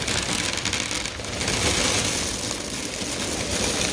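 Dry Cheerios cereal poured in a stream onto a sheet of paper, a dense, continuous rattle of many small pieces landing and piling up.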